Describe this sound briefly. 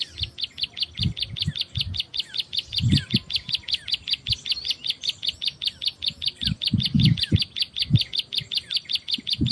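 Ciblek sawah (prinia) call played as a lure.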